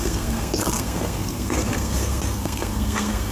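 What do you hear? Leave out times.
Close-miked chewing of a mouthful of burger, with irregular soft clicks and smacks of the mouth.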